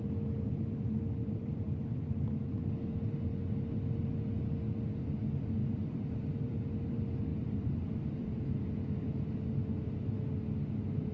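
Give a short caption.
Airbus A319-100 cabin noise on approach: the steady rumble of the jet engines and airflow.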